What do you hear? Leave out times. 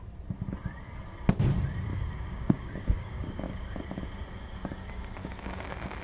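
Aerial fireworks display.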